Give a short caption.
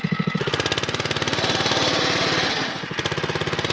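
Small single-cylinder engine of a Scout-7 Bosun rear-wheel-drive minibike running under load as the bike churns through deep mud, revving up and down.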